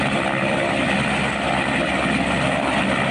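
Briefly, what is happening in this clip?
Airbus H125 helicopter's single turboshaft engine and main rotor running steadily at close range.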